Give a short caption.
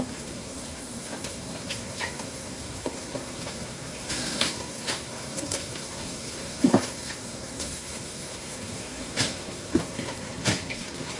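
Eating sounds: small scattered clicks and wet squishes of shrimp being peeled by hand and chewed.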